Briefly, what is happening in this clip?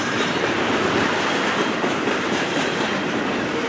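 Double-stack intermodal well cars of a long freight train rolling past close by: a steady rumble and clatter of steel wheels over the rails.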